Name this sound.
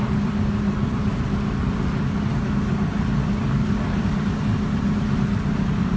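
boat engine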